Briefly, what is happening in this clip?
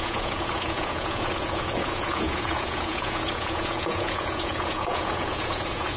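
Chicken chapli kababs shallow-frying in hot oil in a frying pan: a steady sizzle with many small scattered pops and crackles.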